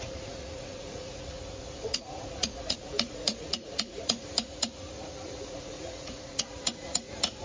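Hammer striking a ribbed steel bar held against the end of a large log: a run of about ten sharp metallic strikes, roughly three a second, starting about one and a half seconds in, then a pause and a second run of about six strikes near the end. A steady hum runs underneath.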